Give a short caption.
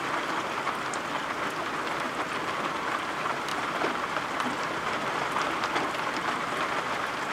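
Steady, even rainfall, with a few single drips standing out now and then.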